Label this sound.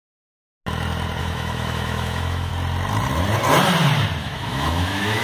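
motorcycle engine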